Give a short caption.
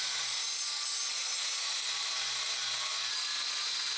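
Power tools grinding rust off steel machine parts in several short cuts, with a steady high-pitched abrasive grinding over a motor hum. An angle grinder's flap disc works a steel plate.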